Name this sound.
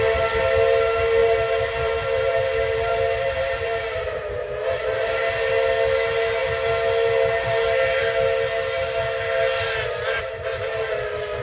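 steam locomotive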